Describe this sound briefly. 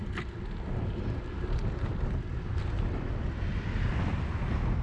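Wind buffeting a bicycle-mounted GoPro's microphone while riding, a loud steady low rush.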